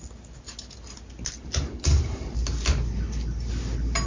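A few light clicks and taps of a knife and fingers on a wooden cutting board as deboned frog-leg meat and bones are pushed into piles. The loudest is a knock about two seconds in.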